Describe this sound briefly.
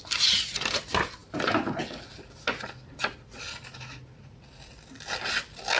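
Paper rustling as a sheet of craft paper is folded and handled, and scissors snipping through the folded paper.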